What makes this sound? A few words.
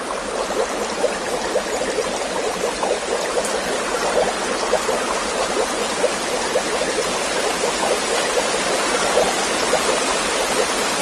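bath water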